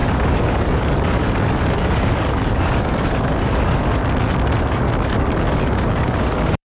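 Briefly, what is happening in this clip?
Steady wind rush over the microphone of a moving sport motorcycle, mixed with its running noise.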